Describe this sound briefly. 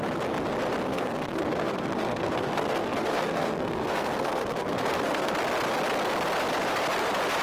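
Helicopter in flight, heard as a loud, steady rush of engine and air noise, with wind buffeting the microphone.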